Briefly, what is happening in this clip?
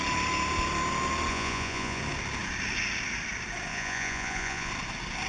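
Rental go-kart engine heard from on board, its pitch rising steadily as the kart accelerates and falling away sharply when the driver lifts for each corner, several times over.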